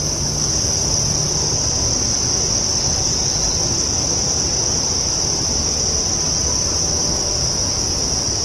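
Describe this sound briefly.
Outdoor insect chorus: a continuous high-pitched trill that holds steady throughout, with a fainter, higher buzzing that comes and goes.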